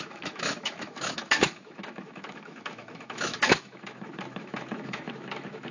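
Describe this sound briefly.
A 2 1/2 hp Empire hopper-cooled single-cylinder hit-and-miss engine running.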